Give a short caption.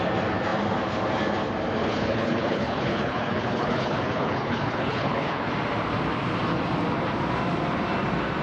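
Airplane flying low overhead: loud, steady engine noise with a high whine that drifts slowly in pitch.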